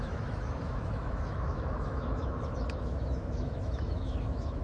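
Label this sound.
jet engine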